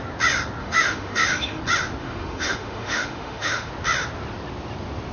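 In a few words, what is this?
crow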